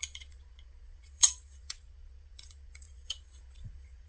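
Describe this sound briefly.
Light, scattered clicks and taps of small metal screws, standoffs and carbon-fibre frame parts being handled and fitted by hand during an FPV drone frame build.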